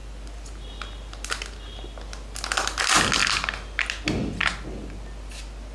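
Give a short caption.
A Kinder Joy egg's plastic shell being split open and the foil seals peeled off its two halves.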